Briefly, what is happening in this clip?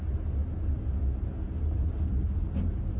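Steady low rumble of a car's engine and tyres heard from inside the cabin while it drives along a waterlogged road.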